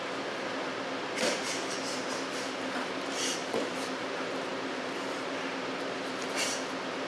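Movement sounds of a karate test over a steady room hum: a sharp snap about one and a half seconds in, the loudest sound, a smaller click a couple of seconds later, and two short hissing bursts.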